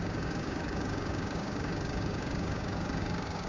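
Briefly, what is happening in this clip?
35mm film projectors running in the projection booth: a steady mechanical running noise with a faint steady whine, unbroken throughout.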